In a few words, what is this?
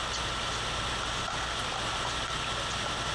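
tennis ball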